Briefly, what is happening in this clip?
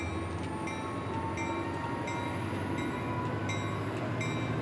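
EMD diesel locomotive engine running with a low rumble while its air horn sounds several long blasts.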